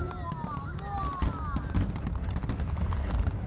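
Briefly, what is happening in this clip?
A fireworks display going off in quick succession: a dense run of bangs and crackles over a steady low rumble, with onlookers' voices mixed in.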